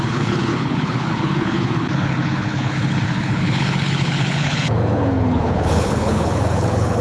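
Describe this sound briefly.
Main battle tank driving over muddy ground, its engine running steadily under load. The engine note wavers up and down a little, and the sound changes abruptly a few times.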